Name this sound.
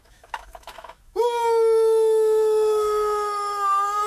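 singing voice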